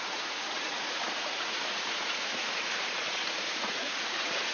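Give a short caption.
Steady rain falling, an even hiss that grows slightly louder.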